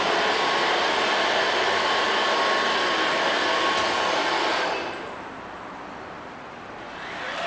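LL-302 robot vacuum cleaner running, a loud steady whir of its motor and brushes with a faint whine; the noise drops away about four and a half seconds in.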